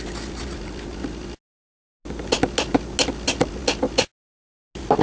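Sharp clicks and taps of hands working a small circuit board with pliers: a quick run of clicks in the middle, then one louder click near the end, with stretches of dead silence between.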